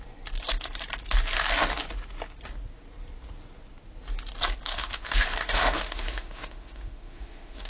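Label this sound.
card pack wrapper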